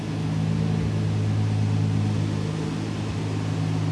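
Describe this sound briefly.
Turbocharged VR6 engine idling steadily, with no revving.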